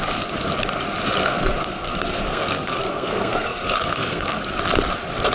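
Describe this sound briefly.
Rushing water and wind on a camera riding a towed inflatable tube.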